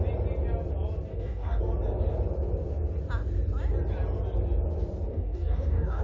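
A steady low rumble runs throughout, with voices talking faintly now and then.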